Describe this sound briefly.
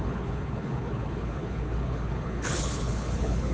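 Hankyu commuter train car standing at a station platform, with a steady low hum.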